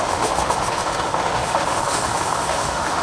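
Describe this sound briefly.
A pot of browned pork, vegetables, potatoes and cabbage with a little water added, bubbling and sizzling steadily on the hob.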